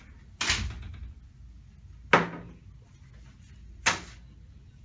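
Three sharp knocks about a second and a half apart, the middle one the loudest: a door shutting and things set down hard on a wooden table.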